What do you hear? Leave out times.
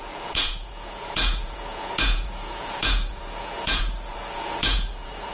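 Hand hammer striking a handled top tool held on hot steel on an anvil.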